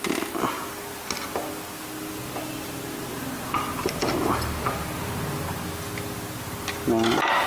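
Scattered light metallic clicks and taps from a small screwdriver and small parts as a spinning fishing reel's bail-arm mechanism is taken apart by hand.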